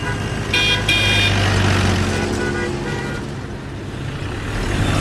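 Busy city street traffic with a steady low engine hum, and a vehicle horn tooting twice in quick succession about half a second in.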